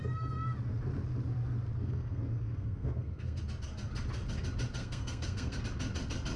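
Wacky Worm family roller coaster car running on its steel track with a steady low rumble, and a brief high-pitched voice near the start. About halfway through, a rapid, even clatter of clicks begins as the car climbs the lift hill: the anti-rollback ratchet catching.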